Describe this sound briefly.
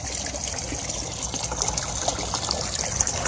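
Water trickling steadily from a custom rock waterfall into a pond, the flow driven by canister filters cycling the pond water.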